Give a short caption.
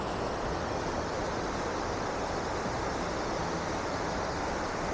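Fast mountain river in full spate rushing over boulders and rapids: a steady, unbroken rush of white water.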